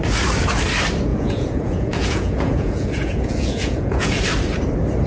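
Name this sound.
body filler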